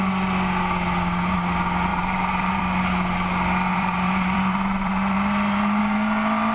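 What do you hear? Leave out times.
BMW race motorcycle engine at racing speed, heard from on board with wind rushing over the microphone.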